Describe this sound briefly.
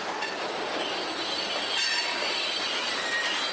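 Freight cars rolling on steel rails with steel wheels squealing.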